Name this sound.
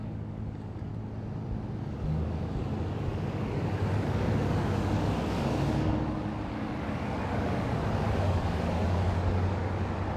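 car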